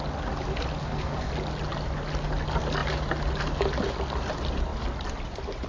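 Choppy open water lapping and splashing, with a faint steady hum that cuts off about three and a half seconds in.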